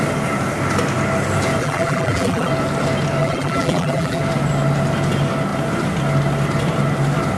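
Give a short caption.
Web-fed newspaper printing press running, paper web feeding through its rollers and folder: a steady mechanical clatter with a constant hum.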